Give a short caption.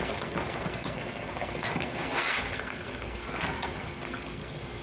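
A spoon or whisk stirring a flour-and-broth slurry briskly in a plastic measuring cup: a quick run of small scraping, tapping clicks over a simmering pan.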